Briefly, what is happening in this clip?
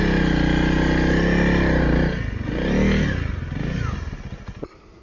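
Honda CRF300L's single-cylinder engine running at a steady pitch.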